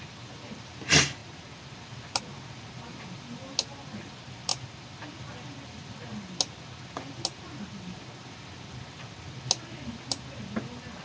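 Computer mouse clicking: single sharp clicks every second or so, about eight in all, with one louder, longer noise about a second in.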